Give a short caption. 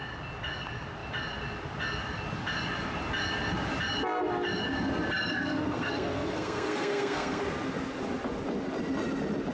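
A train passing on the line, with rail noise throughout.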